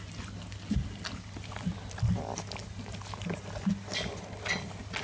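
Eighteen-day-old fox red Labrador puppies making small grunts and squeaks with faint snuffling and mouthing sounds, and two thumps in the first half.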